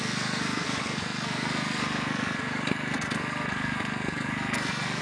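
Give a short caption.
1993 Sears Craftsman lawn tractor's 14 hp Kohler single-cylinder engine running steadily at high revs as the tractor is driven.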